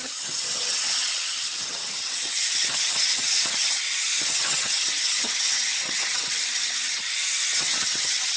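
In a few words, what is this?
angle grinder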